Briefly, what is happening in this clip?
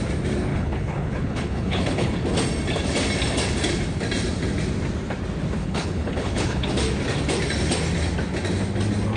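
Freight cars rolling past, their steel wheels clattering steadily over the rail joints.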